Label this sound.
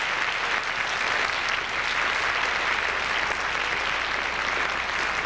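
applause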